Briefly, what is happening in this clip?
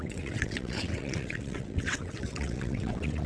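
Steady low wind and sea noise around a small fishing boat.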